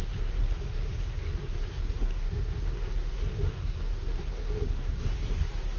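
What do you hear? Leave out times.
Steady low rumble with a faint even hum, heard inside a cable car cabin as it travels along its cables.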